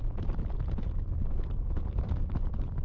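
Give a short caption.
Honda XL700V Transalp's V-twin engine running steadily while riding, a low rumble under heavy wind buffeting on the microphone.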